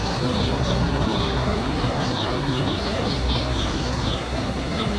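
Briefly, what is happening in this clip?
Steady rush of churning river water and waterfall spray, with a low boat-engine hum underneath. Birds chirp quickly and repeatedly over it in short runs.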